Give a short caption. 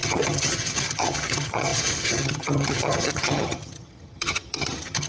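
Gloved hands handling a GFCI receptacle and its wires up close: irregular clicks, taps and the rustle of work gloves.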